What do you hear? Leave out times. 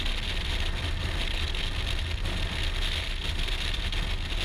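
A Suzuki V-Strom DL650XT's V-twin engine running under heavy wind noise on the rider's helmet microphone.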